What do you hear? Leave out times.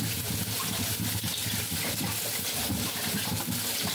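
Water running steadily from a tap into a sink, with faint voices in the background.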